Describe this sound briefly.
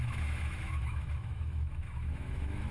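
Car engine accelerating hard and easing off again and again during an autocross run.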